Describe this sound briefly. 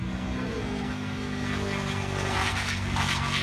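High-performance car engine at full throttle, running hard down the runway and passing.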